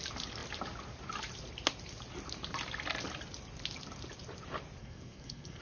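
Water dripping from a soaked, freshly rinsed motorcycle jacket into a plastic bucket of water: faint, scattered drops, with one louder drop about one and a half seconds in.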